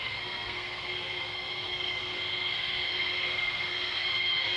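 Twin-jet airliner's turbofan engines whining steadily as the aircraft rolls along the runway, with two high steady tones over a broad rush that builds slightly toward the end.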